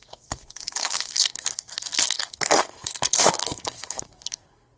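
A clear plastic wrapper crinkling and tearing as it is pulled off a stack of trading cards, in an irregular string of crackly rustles that die away near the end.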